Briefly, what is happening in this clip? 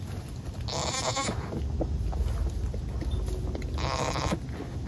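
Goats bleating.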